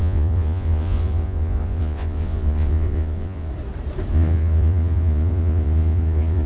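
Chrysler Cordoba's 360 V8 heard from inside the cabin while driving: a steady low drone that sags for a moment about three and a half seconds in, then comes back stronger.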